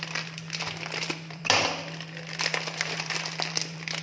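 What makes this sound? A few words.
plastic packaging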